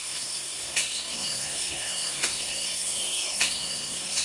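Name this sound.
toy helicopter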